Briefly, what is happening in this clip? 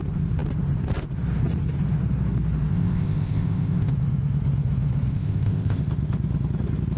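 Trike's engine running at road speed, heard from the pillion seat, with short knocks from the handheld camera being jostled.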